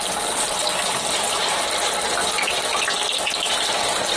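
Masala-coated fish pieces deep-frying in well-heated oil in a kadhai: a steady sizzle with scattered crackles, busier in the second half.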